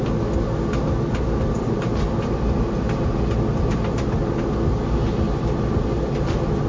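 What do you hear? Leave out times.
A steady droning hum with faint scattered ticks.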